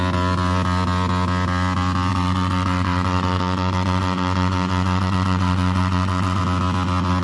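Motorcycle engine held at steady high revs, one unchanging drone with a rough edge.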